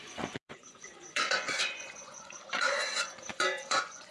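Steel lid of a cooking pan handled and lifted off with a cloth: four sharp metallic clanks of lid against pan rim, each with a brief ringing, spread over a few seconds.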